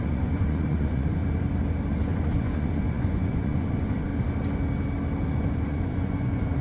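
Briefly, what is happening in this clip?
City bus heard from inside the cabin while driving: steady engine and road rumble with a constant hum, and a few short sharp knocks along the way.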